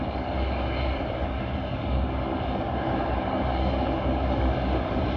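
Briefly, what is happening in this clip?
Bombardier Dash 8 Q400 turboprop engines running as it lines up for takeoff, a steady hum with several held tones.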